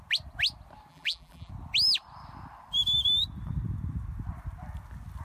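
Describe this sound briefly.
Sheepdog handler's whistle commands to a working dog.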